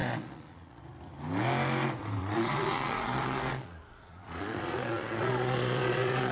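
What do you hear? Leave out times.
Monster truck engine revving hard over and over, its pitch climbing and dropping with each burst of throttle, with a few brief lulls between runs.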